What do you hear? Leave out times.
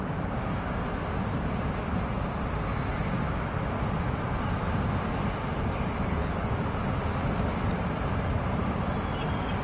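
Steady, even rumble of the ro-pax ferry Mecklenburg-Vorpommern's engines and propeller wash as the ship comes in to berth close past the shore.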